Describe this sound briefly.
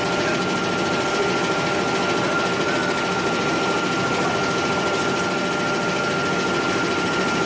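Steady drone of forge-shop machinery running.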